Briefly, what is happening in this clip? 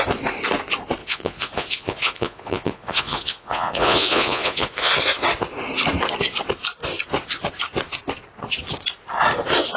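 A person chewing braised meat and green chili peppers: wet smacking and quick clicking mouth sounds, in several louder spells.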